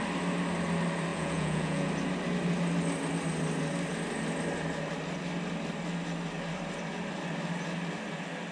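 Zanussi Super Jetsystem washing machine spinning its drum in the intermediate spin between rinses, a steady motor hum and whirr that grows gradually quieter over the last few seconds.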